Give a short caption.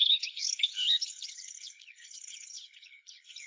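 Songbirds singing in repeated bouts of quick chirps and trills, with short pauses between bouts.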